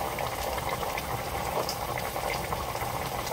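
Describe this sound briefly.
Sauce boiling steadily in a stainless steel sauté pan, with scattered small pops of bursting bubbles, as it reduces.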